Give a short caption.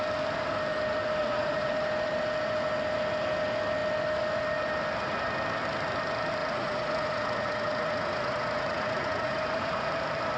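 GIDUE flexographic label press running steadily: an even machine noise with a constant whine at a few fixed pitches.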